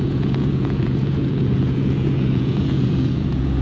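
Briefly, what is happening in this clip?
Fendt tractors pulling powered silage trailers across a harvested maize field, diesel engines running steadily with the rumble of the running gear.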